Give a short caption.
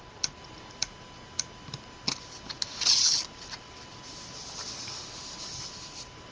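Tape backing being peeled off cardstock and the paper being handled and pressed down.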